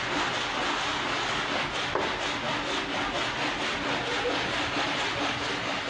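Dried beans rustling and rattling in plastic basins as they are scooped and shaken by hand, a continuous dense grainy hiss.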